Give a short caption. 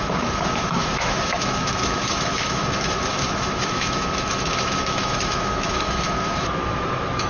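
Plastic spatula scraping and tapping in a nonstick frying pan as rice is stirred into the fried rice.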